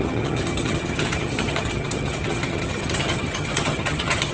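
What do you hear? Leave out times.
Salt trickling from a small plastic bag onto a basin of shredded bamboo shoots, salting them for sour fermented bamboo shoots: faint, irregular light ticks over a steady low hum.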